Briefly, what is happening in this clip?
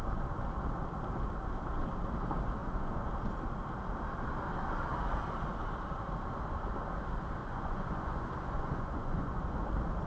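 Steady road, tyre and wind noise of a Toyota FJ Cruiser cruising at about 65 mph, heard from inside the cabin.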